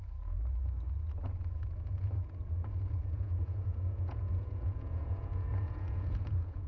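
Car driving on a rain-wet road, heard from inside the cabin: a steady low rumble of engine and tyres with a few sharp clicks, and a faint whine rising in pitch in the second half.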